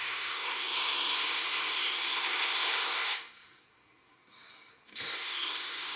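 Flying spinner toy's small high-speed fan whining steadily, then dying away about three seconds in. About a second and a half later it starts again, the whine rising in pitch as it spins up and then holding steady.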